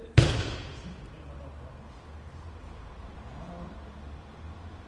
berlin, bürknerstraße: in front of radio aporee - night soccer in the street
some youngsters playing soccer at night in front of my window. they try to hit something in the tree by kicking the ball.
Berlin, Germany